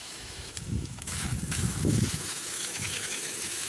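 Garden hose spray nozzle spraying a jet of water onto a car wheel and tire: a steady hiss of spray spattering on the rim, which grows louder about a second in.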